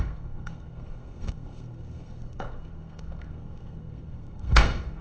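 Plastic handling knocks and clicks as a clip is pressed onto a reverse osmosis unit's plastic membrane housing: a loud knock near the start, a few light clicks, then another loud knock about five seconds later, over a steady low hum.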